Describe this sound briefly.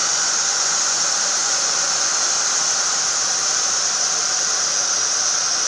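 Marquart Charger biplane heard from its open cockpit on the landing approach.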